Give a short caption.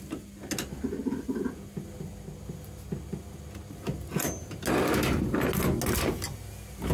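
Scattered metal clicks and knocks of an adjustable wrench gripping and turning a brass compression nut on a copper pipe, tightening a joint that is feared to leak, over a steady low hum.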